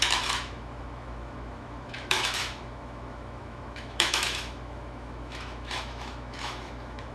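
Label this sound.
coins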